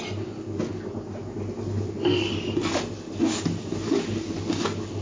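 Several short clinks and knocks of steel kitchen vessels and lids being handled on a stovetop, one with a brief metallic ring, over a steady low hum.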